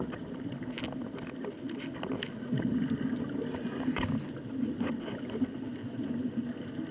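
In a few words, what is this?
diver bubbles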